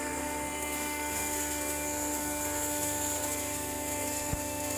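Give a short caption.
Stainless steel hammer blower pulverizer running: its electric motor and blower give a steady hum and whine.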